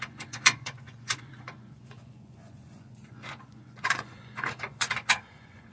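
Small metallic clicks and clinks as a steel hex bolt and its spacer are handled and threaded by hand into a car's suspension support-arm bracket, with a quicker, louder run of clinks about four seconds in. A faint steady low hum runs underneath.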